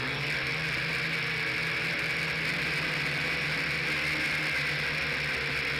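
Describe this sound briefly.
A small radio-controlled aircraft's motor and propellers, very loud right at the onboard camera's microphone.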